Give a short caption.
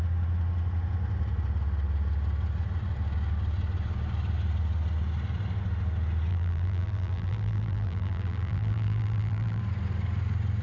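Diesel-electric freight locomotive idling close by with a deep, steady engine hum.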